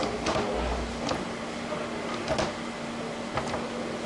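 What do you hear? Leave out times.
Scattered sharp metal clicks and taps, about five.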